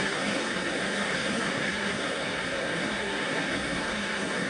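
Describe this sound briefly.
Handheld gas torch burning with a steady rushing hiss, its flame played on a gasoline stove's metal fuel tank to weld a repair.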